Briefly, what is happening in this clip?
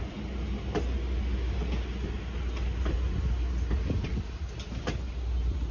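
A train rolling past close by.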